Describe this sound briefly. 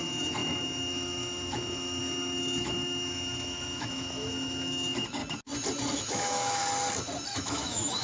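Printrbot Simple Metal 3D printer at work.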